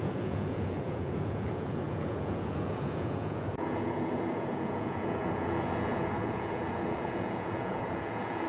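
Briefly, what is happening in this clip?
Jet airliner engines at a distance, a steady rumbling roar.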